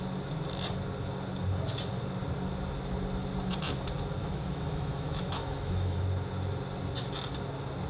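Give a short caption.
Scattered metallic clicks and taps of bolts and hand tools as bolts are set in and tightened on an RE4R01A automatic transmission.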